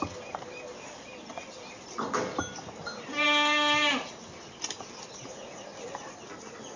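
A single drawn-out animal call about halfway through, lasting about a second at a steady pitch, with a few faint scuffs around it.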